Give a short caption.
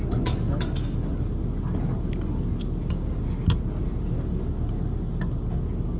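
Eating utensils clicking and clinking against dishes.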